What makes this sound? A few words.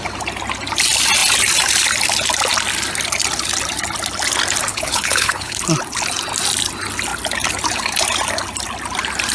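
water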